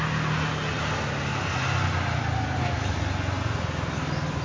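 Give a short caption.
Low, steady rumble of a running engine, with a faint hiss above it.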